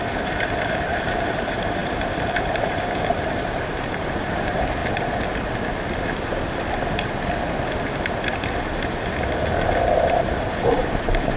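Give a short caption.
Underwater ambience picked up by a camera in its housing during a freedive.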